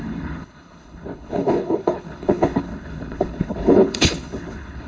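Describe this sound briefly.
Small handling noises at a glass drink bottle of Oronamin C: soft rustles and knocks, with three sharp clicks.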